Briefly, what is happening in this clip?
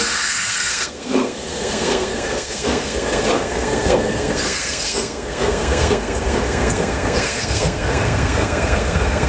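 Steam locomotive 60163 Tornado, a Peppercorn A1 Pacific, with a steady hiss of steam over the rumble of the train on the rails.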